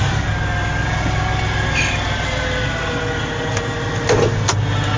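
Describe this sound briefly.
Ford SVT Lightning's supercharged V8 idling.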